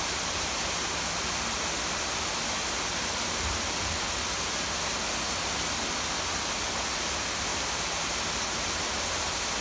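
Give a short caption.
Steady, unchanging rush of falling water: rain coming down on a garden together with a small cascading garden waterfall.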